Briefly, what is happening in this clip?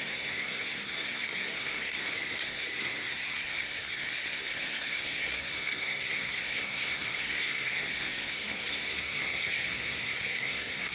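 N gauge model train running along the track, heard from a camera riding on it: a steady whirring hiss from the motor and wheels, with a few light clicks over the rails.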